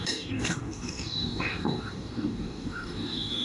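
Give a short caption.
Metal spoons and forks scraping and clinking on plates and a metal bowl while people eat.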